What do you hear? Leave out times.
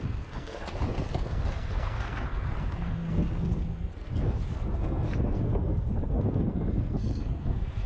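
Wind buffeting the microphone over the steady rush of a fast river current.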